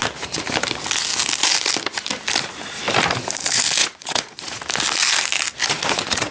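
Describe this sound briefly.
Mailing envelope crinkling irregularly as hands press it flat and pull it open, with short bursts of tearing.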